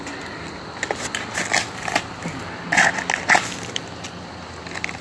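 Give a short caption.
Dirt and buried dump debris crunching and crackling as a gloved hand digs into the side wall of a pit.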